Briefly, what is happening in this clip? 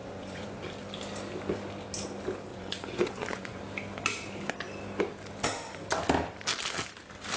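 Kitchen tongs knocking and scraping against the side of a stainless steel pot as spaghetti is stirred into boiling water.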